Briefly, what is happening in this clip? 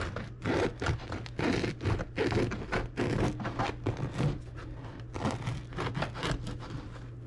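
A kitchen knife sawing back and forth through a loaf of bread with a chewy crust on a plastic cutting board.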